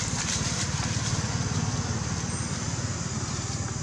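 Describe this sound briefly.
A steady low rumble under a faint high hiss.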